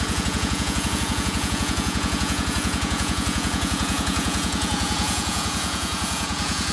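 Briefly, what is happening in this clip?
Engine-driven band sawmill running steadily as its blade cuts lengthwise through a teak log: a continuous engine drone under the noise of the cut.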